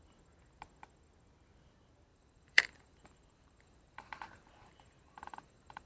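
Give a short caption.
Scattered clicks and ticks from a spinning rod and reel being handled while a lure is worked.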